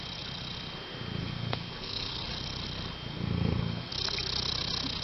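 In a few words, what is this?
cat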